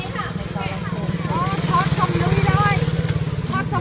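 A small engine idling with a steady, rapid low putter, with people's voices over it.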